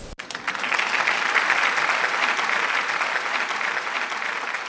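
Applause from a crowd, cutting in abruptly just after the start and slowly fading.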